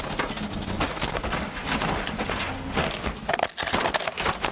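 Rally car crashing off the road into trees and tumbling, heard from inside the cabin: an irregular string of bangs, crunches and scrapes of bodywork and branches over the engine, which fades out partway through.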